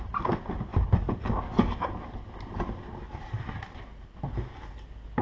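Cardboard shipping box being handled and pulled off an inner box: irregular rustling and scraping of cardboard with scattered knocks against a wooden workbench.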